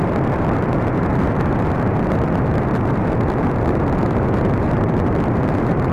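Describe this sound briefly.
Light aircraft in flight: a steady engine drone mixed with the rush of air, unchanging throughout.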